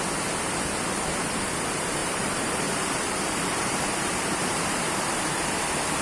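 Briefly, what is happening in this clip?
Shallow rocky stream running over and between boulders: a steady, even rush of water.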